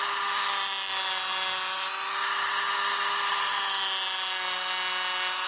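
Bosch Professional cordless power planer running with a steady whine, its pitch dipping slightly now and then, while it shaves about 2 mm off the edge of a white skirting board.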